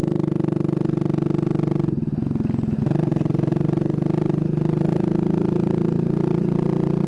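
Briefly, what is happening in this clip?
TopTrail small motorcycle's engine running under way, heard from the handlebars.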